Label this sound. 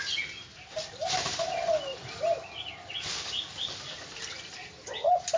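dove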